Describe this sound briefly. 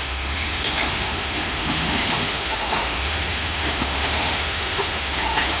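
Jeep CJ engine running at low, crawling speed as the Jeep climbs over boulders, under a steady high hiss.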